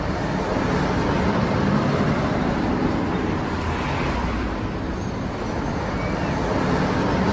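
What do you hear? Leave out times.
Old saloon car driving.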